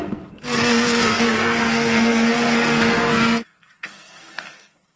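A sharp knock, then an electric mixer grinder runs for about three seconds with a steady motor hum under the noise of the grinding, and cuts off suddenly. It is grinding onion, garlic, ginger and tomato into a paste.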